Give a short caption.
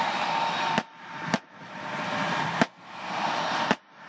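A train horn sounds briefly over the rush of the arriving train.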